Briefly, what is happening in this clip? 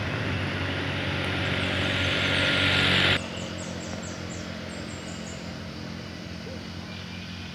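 A road vehicle's engine running as it passes close.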